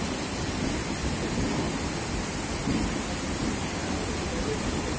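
Steady rushing, splashing water and a low rumble as a goods train's wagon wheels churn slowly through floodwater about a foot deep over the track.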